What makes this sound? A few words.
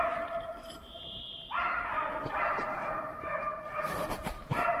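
dog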